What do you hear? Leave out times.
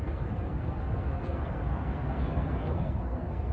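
Outdoor ambience: a steady low rumble with faint, scattered high chirps of birds.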